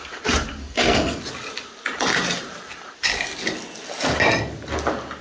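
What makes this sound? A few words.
footsteps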